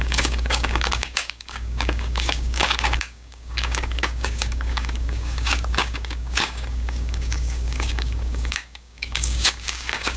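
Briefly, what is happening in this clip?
Clear plastic blister pack crinkling and its cardboard backing tearing as a toy package is opened by hand, in crackly bursts with a few brief pauses.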